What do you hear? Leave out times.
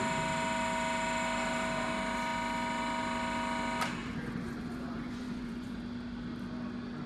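Diesel injector test bench running.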